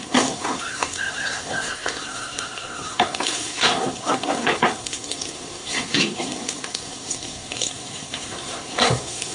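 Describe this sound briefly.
Farmyard fowl calling in scattered bursts of clucking and honking, with a few thin bird chirps in between.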